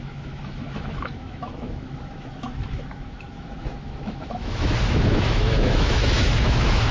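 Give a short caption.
Yamaha 225 outboard idling as a steady low hum, with a few small clicks of line and tackle being handled.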